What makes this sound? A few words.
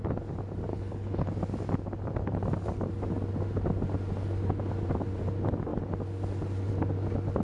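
motorboat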